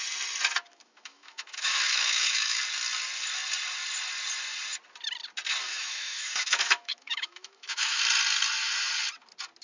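Cordless drill boring a 6.5 mm tapping-size hole for a 5/16 UNC thread through the steel bodywork of a 1941 Ford pickup near the rear fender. It runs in stretches of a few seconds, stopping and restarting several times.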